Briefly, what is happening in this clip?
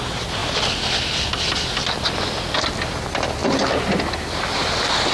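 Knocks and clatter of a Honda HRX217 push mower being lowered from its side back onto its wheels.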